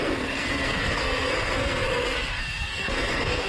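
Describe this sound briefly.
Downhill mountain bike riding fast on a packed-dirt jump trail: tyres rolling and rumbling over the dirt with wind buffeting the camera microphone.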